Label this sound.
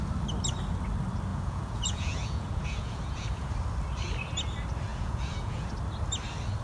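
animal calls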